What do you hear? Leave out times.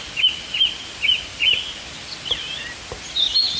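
Small birds singing and calling outdoors.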